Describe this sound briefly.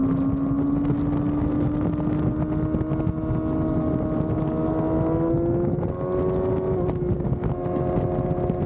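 Yamaha R6 inline-four engine running hard at high revs.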